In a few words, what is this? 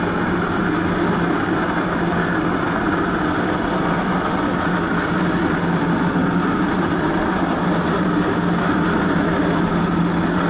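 jet ski engine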